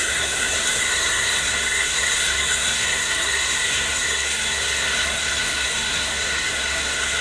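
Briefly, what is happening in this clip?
Helicopter cabin noise heard from the front passenger seat: a steady low rotor drone with engine and airflow noise.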